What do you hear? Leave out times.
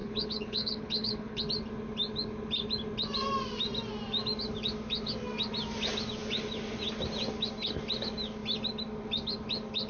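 Chicken chicks peeping in runs of quick, high, falling peeps, over the steady hum of the incubator's fan.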